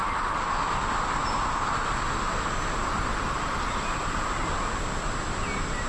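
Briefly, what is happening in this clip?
Riverside ambience: a steady hiss with a few faint, brief bird chirps scattered through it.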